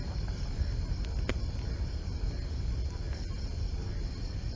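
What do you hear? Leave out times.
Night-time outdoor ambience: crickets chirring steadily over a low rumble, with a few sharp crackles from a small wood campfire.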